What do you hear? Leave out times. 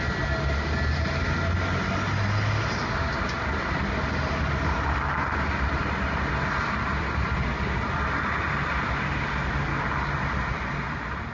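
Alstom Citadis tram running along the street at a distance.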